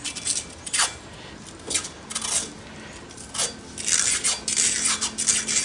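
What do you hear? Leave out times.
Tape peeling off its roll in a series of short, uneven pulls as it is wound around a steel PTO shaft.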